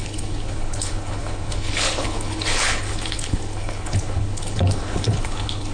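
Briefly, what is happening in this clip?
Wet squelching and smacking of hands rubbing a thick tandoori marinade into a raw turkey leg, with a low steady hum underneath.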